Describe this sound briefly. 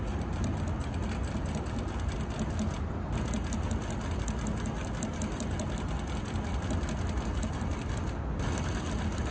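Juki industrial single-needle sewing machine stitching through denim, running steadily with rapid needle strokes, with a few brief breaks.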